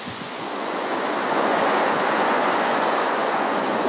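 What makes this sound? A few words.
ocean waves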